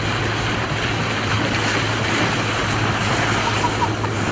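Wind on the microphone and water washing around a small boat on open sea, even and steady, over a constant low hum.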